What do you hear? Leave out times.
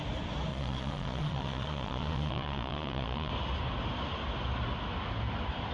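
Steady road-traffic noise with a low rumble.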